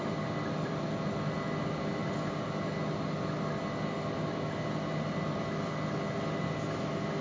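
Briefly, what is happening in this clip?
Tape casting machine running.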